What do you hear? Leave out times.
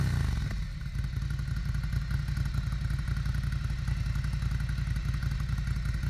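Ducati Scrambler's air-cooled L-twin running through an HP Corse GP07 silencer on the straight link pipe.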